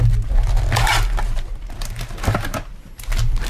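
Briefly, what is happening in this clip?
Cardboard Upper Deck Allure hockey card box being torn open and a card pack pulled out and ripped open: several bursts of tearing and crinkling wrapper.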